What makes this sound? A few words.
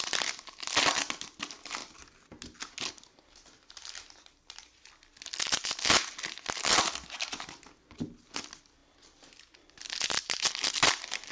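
cellophane wrapper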